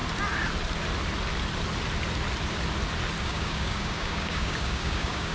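Steady hiss of rain falling, with a faint low hum underneath.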